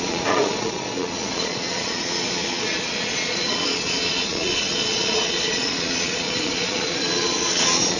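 A small homemade band saw runs with a steady motor hum while its blade cuts continuously through stacked plywood, rounding the boards' ends.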